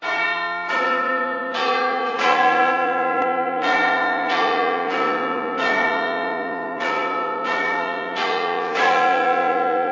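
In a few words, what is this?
church bell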